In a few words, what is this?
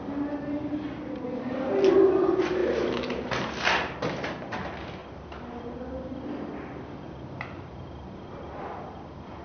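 footsteps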